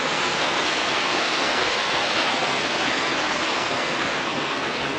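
Small waterfall: a steady rush of falling water.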